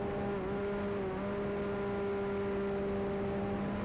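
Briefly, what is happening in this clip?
Electric motor and propeller of an RC plane heard from a camera mounted on the plane, a steady whine over wind rush.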